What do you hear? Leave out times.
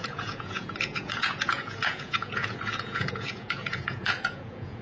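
A metal spoon stirs a thick paste in a small glass bowl, with quick repeated clinks and scrapes against the glass.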